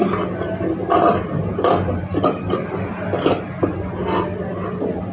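Scissors cutting cloth: irregular sharp snips of the blades, roughly one a second, over a steady low hum.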